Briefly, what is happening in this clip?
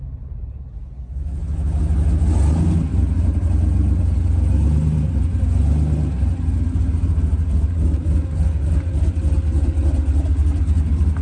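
Off-road vehicle's engine running steadily with a heavy low rumble.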